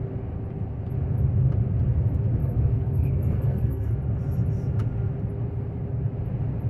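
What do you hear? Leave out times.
Inside a semi-trailer truck's cab on the move: steady engine drone and road rumble.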